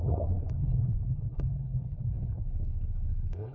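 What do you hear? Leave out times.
A diver breathing underwater through a regulator fed by a surface-supplied hookah hose: several breaths, the inhalations drawing a steady whining squeal and the exhalations letting out rumbling bubbles with a falling pitch.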